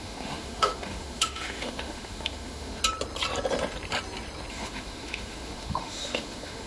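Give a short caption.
Metal spoon stirring and scraping beef pieces in a thick sauce in a metal cooking pot, with sharp clinks of the spoon against the pot, in several bursts. The meat is being browned (kosha) while its liquid cooks off.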